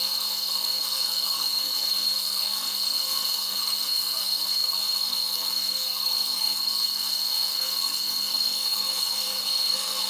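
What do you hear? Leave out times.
Metal lathe turning the rim of a large flywheel, the tool taking a light 0.025-inch cut. The machine runs steadily with a constant high whine over the cutting noise.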